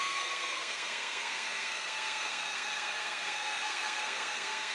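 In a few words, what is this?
rotary buffer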